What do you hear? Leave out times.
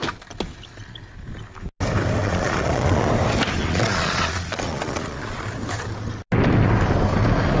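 Skateboard wheels rolling over concrete.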